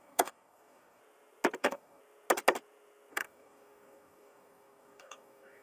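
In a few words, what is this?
computer mouse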